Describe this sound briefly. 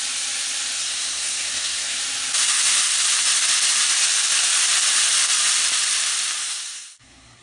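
Raw pork belly slices sizzling in a frying pan.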